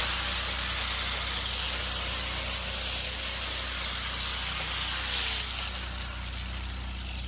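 Angle grinder grinding a weld bead on a steel rod: a steady high whine over a rough hiss. About five seconds in it is switched off and the whine falls steadily as the disc spins down.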